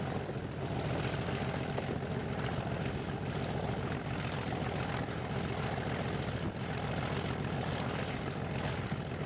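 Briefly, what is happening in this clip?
Diesel locomotive engine running steadily under power as the train moves, a loud, deep drone with a steady high whine over it.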